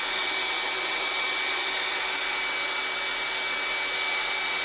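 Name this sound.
hair dryer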